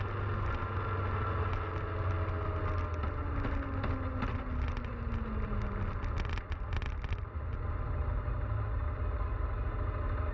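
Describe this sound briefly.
Motorcycle riding at road speed, with heavy wind buffeting on the microphone over the engine's steady running.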